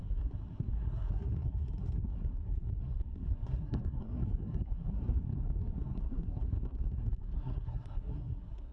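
Wind buffeting a helmet-mounted camera while a mountain bike runs fast down a dry, rocky dirt trail, its tyres crunching and the bike clattering over stones in scattered knocks. Near the end a short tone slides quickly downward.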